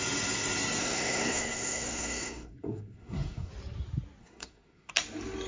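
Water hissing steadily through a valve on a combi boiler's pipework as the heating system is repressurised. It cuts off abruptly a little under two and a half seconds in, followed by faint knocks and one sharp click about four and a half seconds in.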